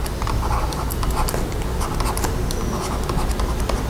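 Stylus writing on a drawing tablet: faint scratching strokes with small ticks as the pen tip moves and lifts.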